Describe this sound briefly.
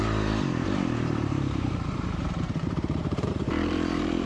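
Dirt bike engine heard close up from the bike being ridden, revving up and down constantly as the throttle is opened and rolled off along a twisty woods trail, with a few brief drops as the throttle is shut.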